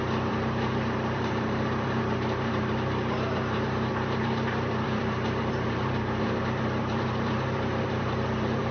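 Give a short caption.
Plastic film agglomerator (densifier) for PP/PE film running: a loud, steady machine hum with several constant low tones over a dense rushing noise from its spinning cutter drum.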